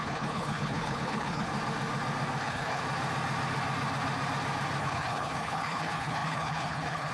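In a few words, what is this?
motorcycle engine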